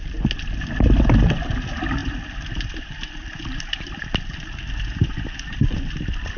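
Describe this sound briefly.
Underwater camera audio during a spearfishing dive with a speared diamond trevally on the shaft: water sloshing and gurgling, with scattered knocks and clicks.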